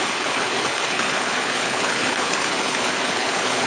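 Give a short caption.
Model train running along the track, its wheels rolling on the rails in a steady rushing hiss, with irregular sharp clicks as it crosses rail joints and turnouts, and a faint motor hum underneath.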